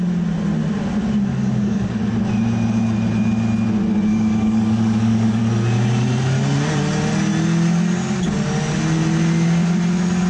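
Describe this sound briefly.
Turbocharged Mazda RX3 race car's rotary engine under hard acceleration, heard from inside the cockpit: its note climbs in pitch and drops back at each gear change.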